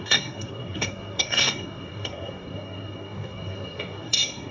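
Steel spoon knocking and scraping against a plastic bowl as cooked tapioca pearls (sabudana) are tipped out into a blender jug: a handful of short, sharp clinks, with a longer clatter near the end.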